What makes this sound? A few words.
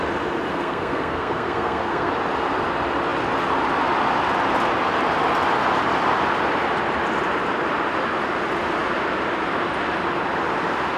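jet engine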